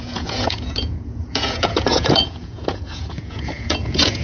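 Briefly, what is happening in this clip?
Scrap metal parts clinking and clattering as an old electric drill and its cord are dragged out of a junk pile.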